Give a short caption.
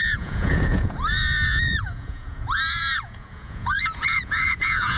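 A young woman screaming repeatedly on a thrill ride.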